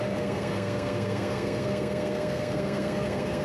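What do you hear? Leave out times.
Soundproofed 500 kVA Doosan diesel generator set running steadily under a load test, stepped from about three-quarters to its full 400 kW: a continuous engine drone with a steady high tone over it.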